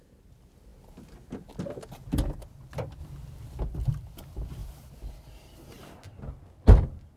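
Knocks and clunks inside a truck cab, scattered from about a second in, ending in one heavy thunk about six and a half seconds in.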